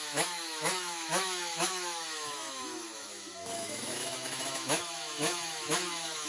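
Two-stroke drag-race motorcycle engine revved in sharp throttle blips, about two a second, each rev dropping away quickly. After five blips it runs rougher for a few seconds, then gives three more blips before falling off toward the end.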